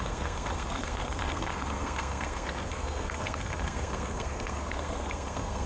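Garden-railway model train's Network SouthEast coaches rolling past, their wheels clicking lightly and rapidly over the track over a steady low hum. About five and a half seconds in there is one brief high squeak.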